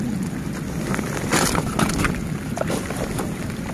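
Wind rushing on the microphone, broken about one and a half seconds in by two short, loud handling noises half a second apart as hands work a fishing net and let it back into the water.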